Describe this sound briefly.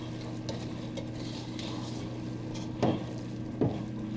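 A slotted spoon stirring spaghetti, shredded chicken and cream cheese in a hot pot, with sharp knocks of the spoon against the pot now and then. Underneath runs a steady low hum and hiss.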